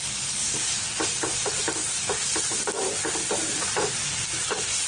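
Chopped onions, green chillies and ginger-garlic paste sizzling in oil in a nonstick frying pan, stirred with a wooden spatula. Over a steady sizzle, the spatula scrapes and taps against the pan in short, irregular strokes, two or three a second.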